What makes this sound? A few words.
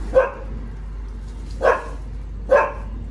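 dog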